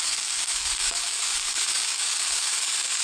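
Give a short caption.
Pieces of horumon (offal) sizzling steadily in a hot frying pan, with many small crackling pops from the fat.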